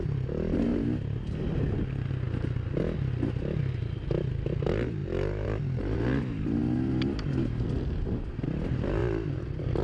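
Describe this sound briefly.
Dirt bike engine revving up and down over and over as it is ridden hard along a rough dirt track, with a few short knocks from the bumps.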